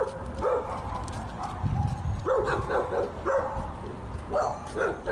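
American Bully dog giving a series of short, high whining yelps, coming in quick groups of two or three.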